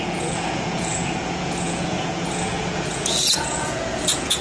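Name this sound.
squirrel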